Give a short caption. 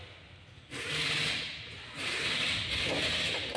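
Plastic fuel pump module being handled and fitted together by hand: stretches of rubbing and scraping.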